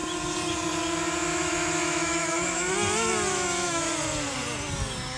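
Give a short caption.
Mini quadcopter drone's propellers whining in a low hover, a steady multi-toned buzz.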